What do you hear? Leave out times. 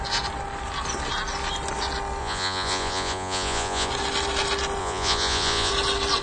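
RC crawler truck driving over dirt and rocks: a steady electric motor and gearbox whine with the tyres scrabbling and crunching small stones, growing louder as it comes closer.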